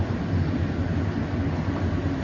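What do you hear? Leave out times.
Sauce boiling in a small saucepan over a lit gas burner, a steady low rumble, with a few faint clicks from the spatula stirring it.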